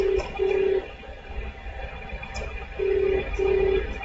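Telephone ringback tone in the Australian double-ring cadence: two short, low, steady beeps about a fifth of a second apart, then the same pair again about three seconds later. It signals that an outgoing call is ringing at the far end and has not yet been answered.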